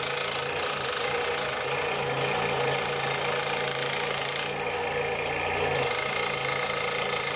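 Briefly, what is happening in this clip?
Scroll saw running, its blade stroking rapidly up and down as it cuts out a thick poplar spoon blank: a steady motor hum under a rasping cutting hiss. The hiss eases for a moment a few times as the piece is turned.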